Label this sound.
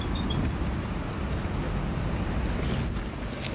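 bird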